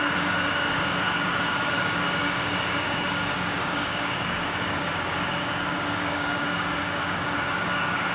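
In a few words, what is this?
jet engine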